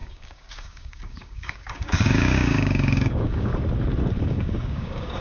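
Small motorcycle engine starting up about one and a half seconds in, with a brief rev that settles into steady running as the bike pulls away.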